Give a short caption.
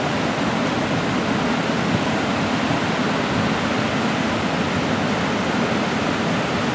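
Creek in high spring flow, its water rushing steadily over rocks with an unbroken hiss.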